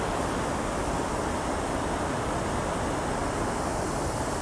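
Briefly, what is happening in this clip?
Revson Fountain's many vertical water jets splashing steadily back into the pool, a constant rushing hiss.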